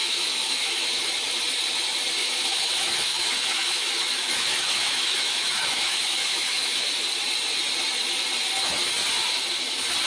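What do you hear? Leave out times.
Large vertical band saw running and cutting through a stack of wooden slabs: a loud, steady, high-pitched hissing whine that dips slightly now and then as the wood is fed.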